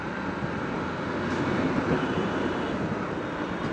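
Steady rumble of a moving motorcycle: engine noise mixed with wind on the microphone, getting a little louder about halfway through.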